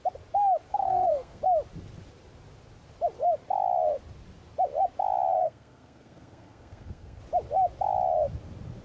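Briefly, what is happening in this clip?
Spotted dove cooing.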